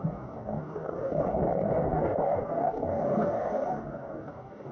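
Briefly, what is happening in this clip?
Scuba breathing heard underwater.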